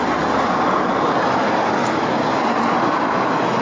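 Steady background noise of distant road traffic, with a couple of faint light ticks about one and a half to two seconds in.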